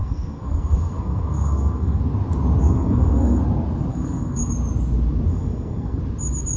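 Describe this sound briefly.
Outdoor ambience.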